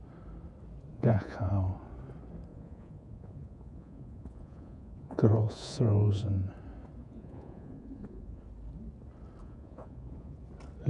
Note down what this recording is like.
Close to the entrance of the cemetary, the memorial is a circle of stones each bearing the name a concentration camps.